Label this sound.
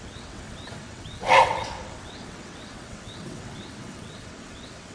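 animal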